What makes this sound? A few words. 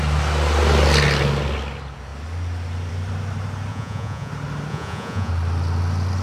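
truck horn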